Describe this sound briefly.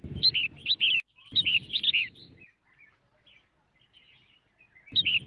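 Female red-whiskered bulbul calling: clusters of three or four quick, sweeping whistled notes, repeated with short pauses between. This is the kind of female call played to rouse male bulbuls into singing.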